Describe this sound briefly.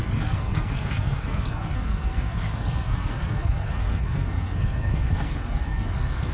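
Steady high-pitched insect chorus, a continuous chirring drone, with a low rumble underneath.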